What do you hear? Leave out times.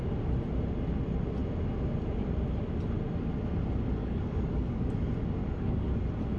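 Steady roar of a Boeing 777-300ER's cabin in flight: engine and airflow noise heard from a passenger seat, deep and unchanging.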